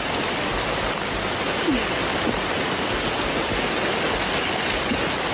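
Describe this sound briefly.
Steady rain falling on rainforest foliage, an even hiss of drops.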